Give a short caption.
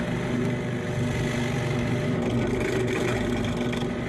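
Benchtop drill press motor running with a steady hum while its bit bores pilot holes into a wooden seat. Rough cutting noise comes and goes several times as the bit is fed into the wood.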